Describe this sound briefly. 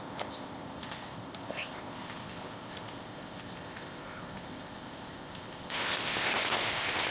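Insects trilling steadily in one high, unbroken tone over quiet woodland.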